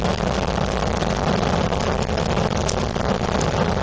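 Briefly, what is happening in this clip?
Cockpit noise of a 1956 Cessna 182 on a snowy strip: the six-cylinder Continental engine and propeller running steadily at low power under the rush of air, with scattered knocks and rattles from the airframe.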